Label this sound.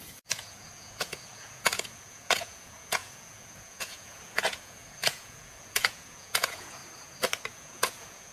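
chopping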